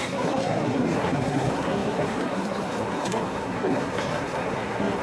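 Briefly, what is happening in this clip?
Four-wheeled railway goods wagons, tank wagons among them, rolling slowly past on the track.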